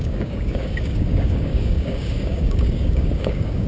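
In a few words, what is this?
wind noise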